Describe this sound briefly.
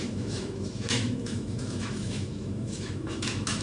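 Small scissors snipping through thin green craft paper in a run of faint, irregular cuts, a couple of them sharper than the rest.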